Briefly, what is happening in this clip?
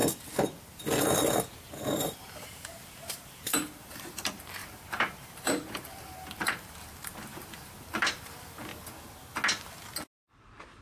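Work noises around a car raised on a floor jack: about a dozen sharp knocks and clinks at uneven intervals, some with a metallic ring.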